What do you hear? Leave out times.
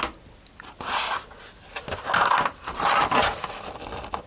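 Hobby knife blade scoring thin vacuum-formed plastic: a run of scratchy scraping strokes of uneven length.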